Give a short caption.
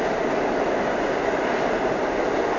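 R32 subway train running at speed through a tunnel, heard from inside the car: a steady wheel-and-rail rumble and rattle.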